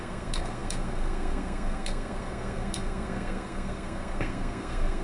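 Four or five faint, sharp computer mouse clicks spread over a few seconds, over a low steady hum.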